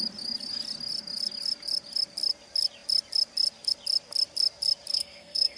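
Cricket chirping: a high, even chirp repeated about four times a second, running together at first.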